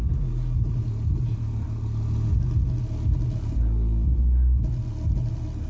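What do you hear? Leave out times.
Bass-boosted rap track played loud through a subwoofer: heavy deep bass under rapped vocals.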